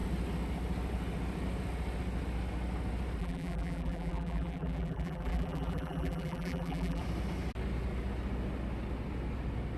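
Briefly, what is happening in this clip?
Diesel engine of a semi truck idling steadily, a low even hum.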